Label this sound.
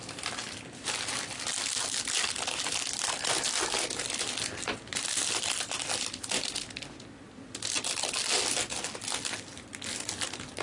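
card pack wrapper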